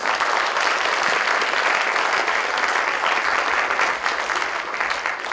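Large audience applauding: a full round of clapping that starts at once, holds steady and begins to die away near the end.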